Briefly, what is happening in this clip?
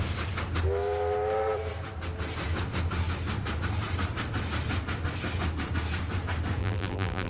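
Two Victorian Railways R class steam locomotives double-heading a passenger train at speed: a steady rapid exhaust beat and wheel rumble that grow louder as the train nears.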